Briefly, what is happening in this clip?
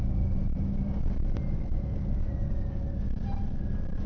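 Orion VII city bus heard from inside the cabin.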